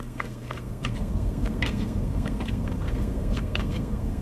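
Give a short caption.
A deck of tarot cards being shuffled by hand: an uneven run of soft clicks and slaps as cards drop from one hand to the other.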